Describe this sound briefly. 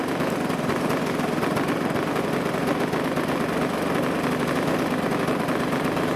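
Engine of a large radio-controlled aerobatic plane running on the ground, held back by hand. It runs rough and uneven for most of the stretch.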